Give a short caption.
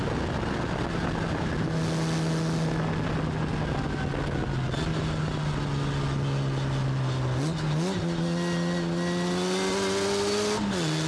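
1957 Lotus Seven S1's engine driven hard up a hillclimb, heard from the open cockpit.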